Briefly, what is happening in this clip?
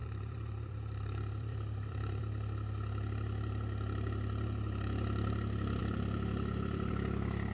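Swaraj tractor's diesel engine running steadily as it pulls a tillage implement through a field.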